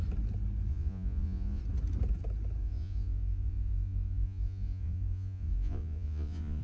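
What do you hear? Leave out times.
1981 GMC pickup truck running with a steady low rumble, heard from inside the cab as it drives slowly on the first test run of its freshly installed TH350 automatic transmission.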